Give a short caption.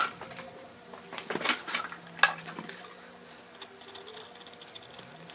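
Utility knife blade scraping and trimming along the edge of a leather sheath, in short scratchy strokes.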